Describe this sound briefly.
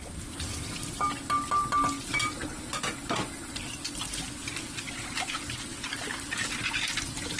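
Scattered light clicks and taps of small plastic toy-kitchen pieces being handled.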